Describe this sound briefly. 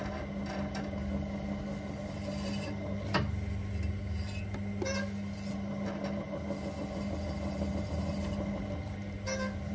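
Electric pottery wheel motor running with a steady hum as the wheel head spins.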